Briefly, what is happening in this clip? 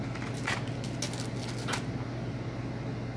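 Pencils, markers and a pencil tube being handled and set down on a cloth.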